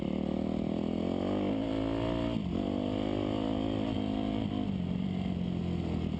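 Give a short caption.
Off-road dirt bike engine running hard under load, its pitch rising and falling as the throttle opens and closes and the rider shifts gears.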